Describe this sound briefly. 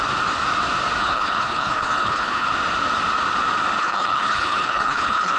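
A metro train pulling out of the station.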